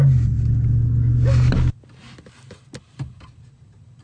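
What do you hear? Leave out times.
Clutch pedal assembly of a 1995 Nissan Hardbody pickup clicking as the pedal is pushed in and let back: a series of sharp clicks at uneven spacing, from a part the owner cannot yet pin down.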